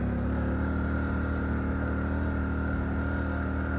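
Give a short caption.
Hero HF Deluxe's single-cylinder four-stroke engine running under load as the motorcycle rides through soft sand.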